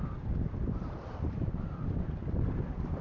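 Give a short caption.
Wind buffeting the microphone in a low, rumbling roar, with water rushing along the hull of a sailboat under way.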